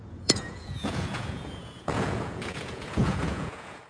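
A bat hits a ball once, a sharp crack about half a second in with a brief ring after it. Outdoor rustling noise follows, swelling louder twice.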